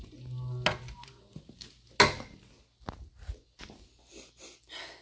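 A door being opened: a short low groan and a latch click, then a sharp loud knock a little over two seconds in, followed by scattered footsteps scuffing and crunching over debris on the floor.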